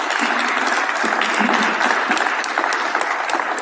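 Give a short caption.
An audience applauding.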